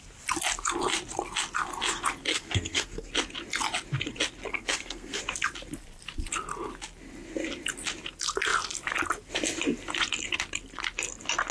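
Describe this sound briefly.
A person chewing and biting crisp, crunchy food, with dense crackly crunches coming in bouts and brief pauses between them.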